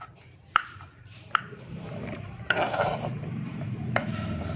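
Kitchen knife cutting straw mushrooms on a wooden cutting board: sharp knocks of the blade on the board about once a second, with a scraping rustle midway as the pieces are pushed across the wood. A low steady hum runs underneath from about two seconds in.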